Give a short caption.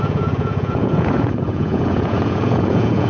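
Royal Enfield Bullet's single-cylinder engine running at a steady cruise while riding, with road and wind noise.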